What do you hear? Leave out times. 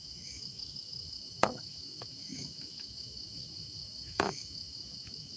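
Dense night chorus of crickets and other insects.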